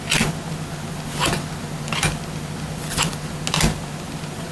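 Trading cards being handled one after another: about five faint, short clicks and flicks of card stock as cards are slid off the pile and swapped in the hand, over a faint steady low hum.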